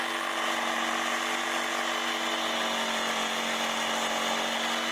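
Electric jigsaw running at a steady, even speed, its blade sawing through a wooden kitchen worktop board to cut out a piece.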